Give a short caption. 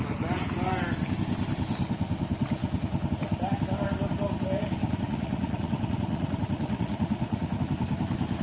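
Motorcycle engines running and getting louder as the bikes ride up close and idle.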